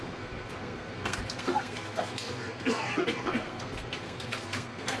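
Kitchen range hood fan running steadily at full speed, with sharp clicks and knocks of small objects handled on the counter and a few short vocal noises in the middle.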